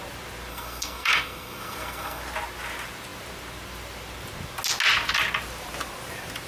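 Crokinole shots on a wooden board: a sharp wooden click about a second in, then a quick run of clacks a little after the middle as a flicked disc strikes other discs and pegs.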